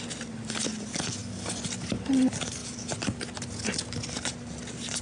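Cardboard trading cards being flipped and slid off a stack in the hands: a run of irregular papery flicks and snaps.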